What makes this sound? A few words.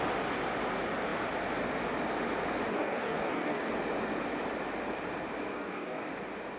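diesel train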